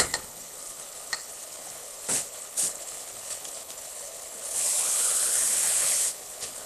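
Tripe stew with carrots and onions sizzling as it fries in an aluminium pot, a steady frying hiss. A few sharp knocks of the wooden spoon come against the pot at the start, and a couple more about two seconds in. Past the middle, a louder hiss lasts about a second and a half.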